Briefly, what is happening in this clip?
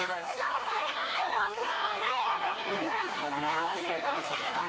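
A crowd's chatter: many voices talking at once, overlapping without pause.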